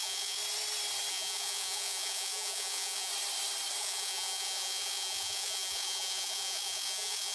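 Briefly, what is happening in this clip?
Milwaukee cordless drill on first speed driving an Irwin cobalt step drill bit through 4 mm steel channel: a steady motor whine with the bit cutting steel.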